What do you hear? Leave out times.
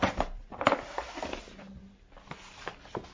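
Paper vitamin sachets crinkling and rustling as they are handled and pulled from a cardboard box.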